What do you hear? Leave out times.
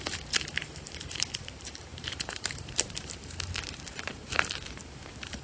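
Foam-bead slime squeezed out of a plastic piping bag onto loose foam beads.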